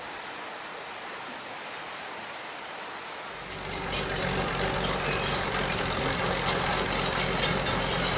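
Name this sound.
truck engine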